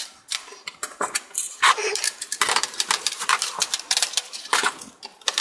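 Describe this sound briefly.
Small precision screwdriver backing screws out of the plastic underside of a Lenovo ThinkPad X230: a run of small rapid clicks and scrapes of the bit turning in the screw heads, in clusters with short pauses between screws.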